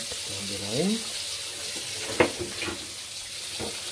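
Kitchen tap running steadily into a sink, with one sharp clink about two and a half seconds in.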